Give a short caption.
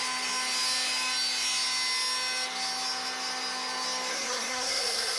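CNC router spindle whining steadily as the bit cuts, with a gritty cutting noise under the whine.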